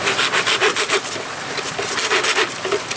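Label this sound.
wood sawing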